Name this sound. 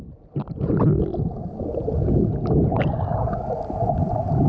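underwater water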